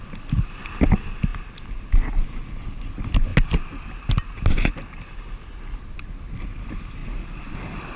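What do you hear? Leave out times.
Wind rumbling on a body-worn action camera's microphone over the rush of sea on rocks, broken by sharp knocks and rubbing as hands and jacket sleeve brush the camera while a landed sea bass is handled.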